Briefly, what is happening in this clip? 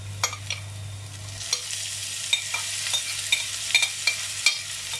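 Ground meat and chopped onions sizzling in a non-stick frying pan, stirred with a metal spoon that clicks and scrapes against the pan.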